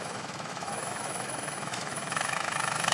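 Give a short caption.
Trials sidecar outfit's engine running under throttle as it climbs.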